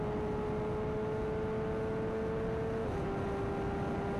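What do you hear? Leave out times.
Suzuki GSX-R600 sportbike's inline-four engine running at high revs on a top-speed run.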